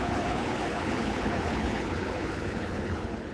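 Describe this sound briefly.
Automatic car wash running: a loud, steady rush of high-pressure water spray and blowers.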